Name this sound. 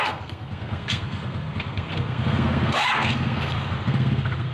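impact wrench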